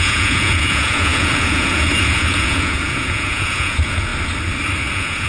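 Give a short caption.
Wind rushing over a helmet-mounted camera's microphone during a parachute descent, a steady low buffeting with a few short knocks.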